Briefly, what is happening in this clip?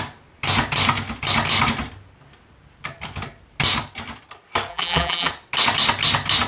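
Triumph Tippa manual portable typewriter being typed on: runs of quick, sharp key strikes with short pauses between them.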